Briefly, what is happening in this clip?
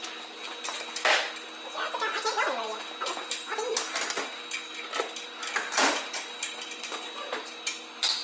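Scattered metal clinks and taps from hand tools and bolts on the Roxor's Dana 44-type differential as the bearing caps are fitted, over a steady hum.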